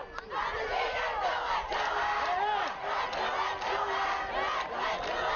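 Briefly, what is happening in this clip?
High school football crowd yelling and cheering during a running play, many voices shouting at once, with sharp knocks scattered through.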